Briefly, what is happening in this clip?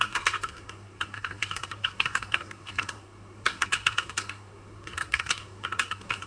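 Typing on a Keychron Q11 split mechanical keyboard in a CNC aluminium case, with Gateron G Pro Red linear switches and OSA PBT keycaps.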